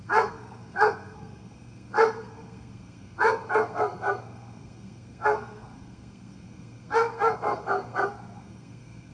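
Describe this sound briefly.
A dog barking over and over in runs of one to six quick barks.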